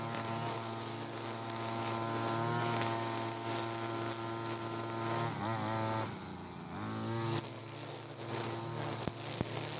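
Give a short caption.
Two-stroke brush cutter running at high throttle, its nylon-line trimmer head whipping through grass.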